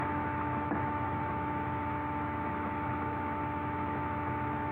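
Steady low electrical hum with hiss from the recording setup, with one faint click about a second in.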